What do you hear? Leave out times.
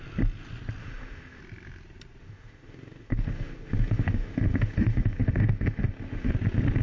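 Dirt bike engine being ridden over rough terrain, revving up and easing off again and again as the throttle opens and closes. Frequent knocks and wind hit the helmet-mounted microphone.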